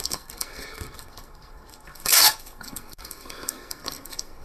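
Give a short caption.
Cardboard trading-card hobby box being handled and torn open.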